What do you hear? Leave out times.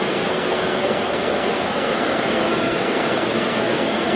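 Fendt 818 Vario tractor engine running steadily while its Krone MX 350 GD loader wagon unloads chopped maize silage onto the clamp.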